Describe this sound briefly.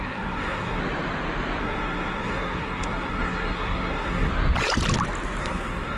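River water flowing steadily.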